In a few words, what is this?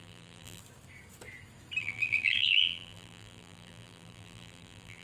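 bulbul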